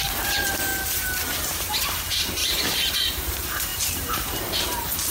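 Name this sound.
chicken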